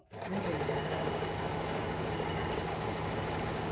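Electric household sewing machine starting up and then running at a steady speed, stitching a seam through knit velour fabric.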